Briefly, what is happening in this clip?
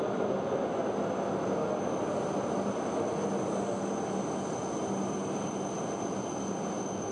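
H5 series shinkansen pulling slowly into the station and braking, with steady running noise and a whine that slowly falls in pitch as the train slows.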